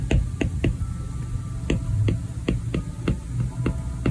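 Apple Pencil tip clicking on an iPad Pro's glass screen while handwriting: about a dozen faint, irregularly spaced taps.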